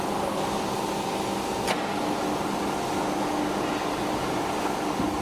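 Four-roll plate bending machine running: a steady mechanical hum from its drive with a few held tones, and one sharp click about one and a half seconds in.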